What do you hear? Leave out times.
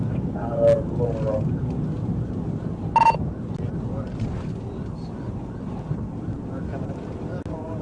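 Steady engine, tyre and wind noise inside a police cruiser travelling at about 100 mph.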